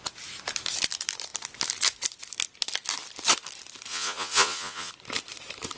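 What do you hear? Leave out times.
A Topps Heritage baseball card pack wrapper being torn open and crinkled by hand.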